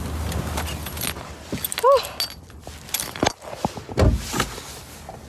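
Handling noise of a phone against a winter jacket: fabric rustling and several sharp clicks, with one brief squeak a little over one and a half seconds in.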